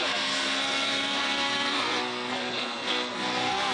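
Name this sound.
rally car engine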